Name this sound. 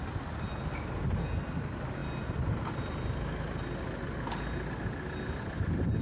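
level crossing alarm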